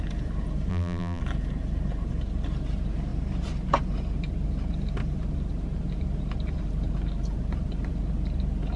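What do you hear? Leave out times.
Close-up chewing and soft mouth sounds of someone eating a sandwich, over a steady low hum inside a car.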